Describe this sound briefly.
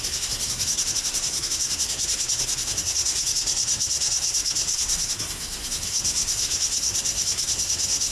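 Felt-tip marker scribbling back and forth on paper as a shape is colored in.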